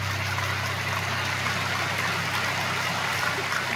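Concert-hall audience applauding steadily, with a steady low hum underneath.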